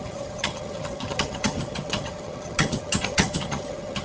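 Typing on a computer keyboard: irregular keystroke clicks, some in quick runs.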